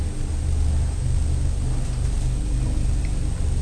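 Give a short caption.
Scenic passenger elevator car travelling upward, a steady low rumble and hum of the ride.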